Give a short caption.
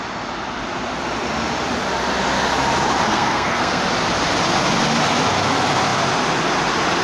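City street traffic: articulated buses, a box truck and cars passing one after another.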